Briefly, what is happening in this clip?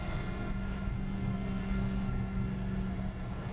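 Suzuki Swift's engine pulling at steady, unchanging revs, heard inside the cabin over road and tyre noise.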